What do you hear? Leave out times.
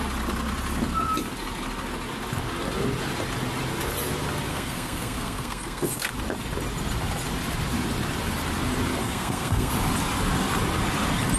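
A truck driving on a rough gravel road: the engine runs steadily under the noise of the tyres rolling over stones.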